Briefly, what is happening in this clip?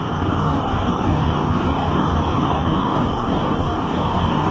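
Vintage brass gasoline blowtorch burning with a steady, unbroken roar.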